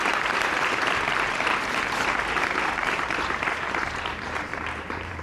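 Large audience applauding, a dense patter of many hands clapping that thins and fades out near the end.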